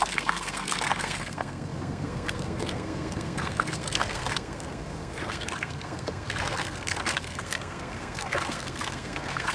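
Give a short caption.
Soapy water sloshing and splashing in a plastic basin, in uneven bursts, as hands scrub and rinse a baby monkey.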